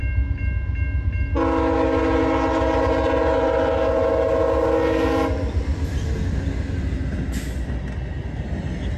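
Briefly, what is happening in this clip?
VIA Rail passenger train passing close by at rail level.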